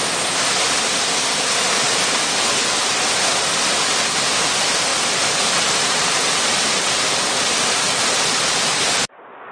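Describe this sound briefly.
Waterfall rushing: a steady noise of falling water.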